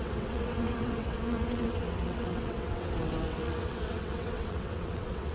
Soundscapes > Nature
Bees on ivy 10/03/2023
Bees pollinating ivy